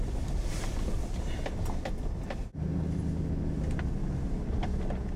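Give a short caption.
Truck heard from inside the cab, driving slowly on a gravel lane: engine running under a steady low rumble of tyres and road noise.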